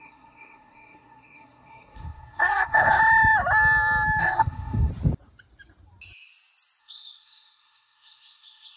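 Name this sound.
rooster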